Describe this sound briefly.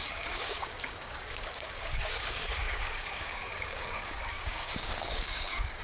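Shallow water trickling and lapping among shoreline rocks, with the whir of a Losi Mini Rock Crawler's small electric motor and gears coming and going as it climbs.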